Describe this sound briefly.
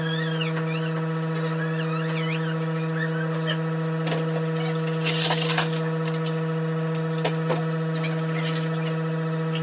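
A steady electrical hum of several even tones throughout, with occasional clinks of a pan lid and utensil at the stove.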